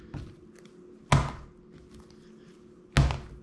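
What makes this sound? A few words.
dough slap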